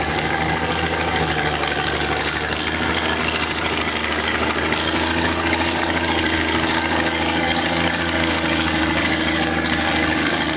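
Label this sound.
tractor engine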